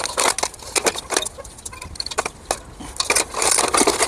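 Metal paint spray guns clinking and clattering against each other as they are rummaged through by hand in a bucket: a quick run of sharp metallic clinks, busiest about three to four seconds in.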